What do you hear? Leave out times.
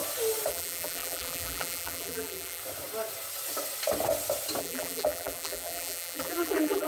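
Diced vegetables frying and sizzling in a stainless steel pot on a gas burner, stirred with a wooden spoon that taps and scrapes against the pot over and over.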